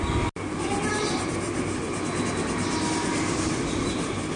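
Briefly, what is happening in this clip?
Coloured pencil rubbing on paper in faint, continuous shading strokes.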